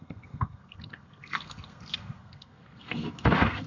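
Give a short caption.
Water sloshing and splashing in irregular swishes, with a few short sharp knocks among them.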